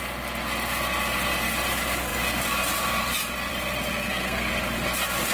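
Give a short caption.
Compact tractor's engine running under load, driving a Baumalight MP348 fixed-tooth brush mulcher through the PTO as its spinning carbide teeth chew up brush and small saplings. The engine pitch dips and recovers a couple of times as the mulcher bites into heavier growth.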